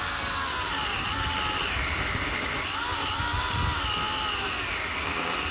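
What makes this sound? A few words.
chainsaw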